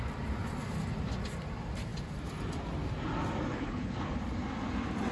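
Steady low outdoor background rumble, even throughout, with no distinct event standing out.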